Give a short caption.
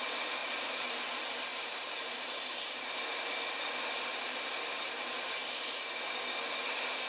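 Belt sander running steadily while a rubber recoil pad and the wooden butt of a rifle stock are pressed against the slack side of the belt.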